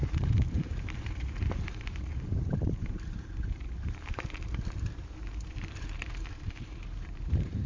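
Bicycle tyres rolling over a gravel trail: a continuous crackling crunch with scattered clicks, under a low rumble of wind buffeting the microphone, which grows louder near the end.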